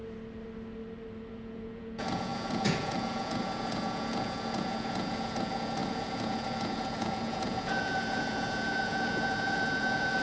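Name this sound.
diesel heater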